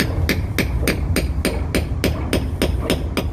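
Lump hammer tapping a steel chisel held in a brick mortar joint, about three to four quick, even strikes a second, chipping out the old mortar. The strikes stop shortly before the end.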